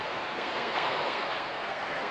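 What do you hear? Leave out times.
Water waves washing in softly.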